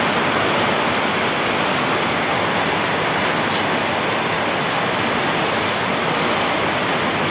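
Heavy rain pouring down, a steady even rush of noise with no breaks.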